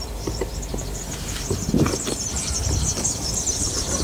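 Insects chirring in a high, fast-pulsing band, with a few soft low knocks, the strongest about two seconds in.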